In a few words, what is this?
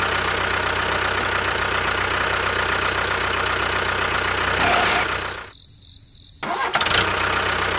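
motor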